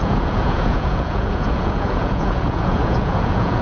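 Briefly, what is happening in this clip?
Steady road noise inside a moving car: the engine and tyres make a constant low rumble.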